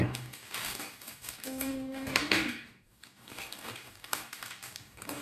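Plastic snack-pouch wrapper crinkling and crackling in irregular bursts as it is handled and opened.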